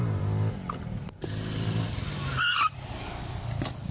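Motorcycle engine revved in repeated bursts, its pitch rising and falling during stunt riding, with a brief loud high-pitched squeal about halfway through that cuts off sharply.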